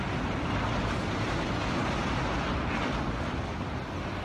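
Strong wind buffeting the microphone over rough harbour water, a steady rushing noise that cuts off suddenly near the end.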